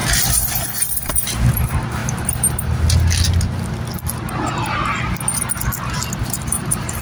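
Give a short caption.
Coins clinking as they are handled and fed one after another into a vending machine's coin slot: scattered short metallic clinks, over a steady low hum.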